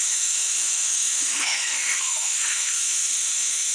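Kitchen faucet running steadily into a sink as dishes are rinsed under the stream.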